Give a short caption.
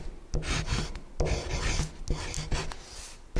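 A marker writing on paper, in runs of scratchy strokes broken by short pauses.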